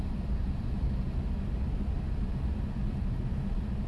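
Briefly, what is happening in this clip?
Steady, loud running noise of a JR East E6 series Shinkansen cruising at about 307 km/h, heard from inside the passenger car: a deep, even rumble with a low hum.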